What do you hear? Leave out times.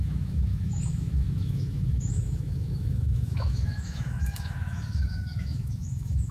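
Roosters crowing now and then, with small birds chirping, over a low steady rumble.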